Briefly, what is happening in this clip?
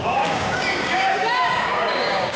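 A basketball being dribbled and bounced on a gym floor during play, a run of short thuds, under a steady background of spectators' voices.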